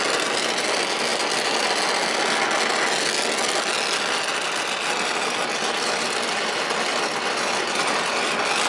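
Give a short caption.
Steady hiss of a gas torch's feathery flame played over steel knife tangs, swelling gently now and then as the flame is moved. The tangs are being heated to soften them.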